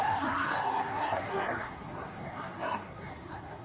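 Raised voices shouting on and around the field, several high calls in the first two seconds and another short one near the end, over steady background noise.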